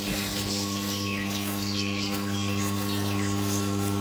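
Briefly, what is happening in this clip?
Electric pond pump humming steadily, slowly getting louder, with many short bird calls over it.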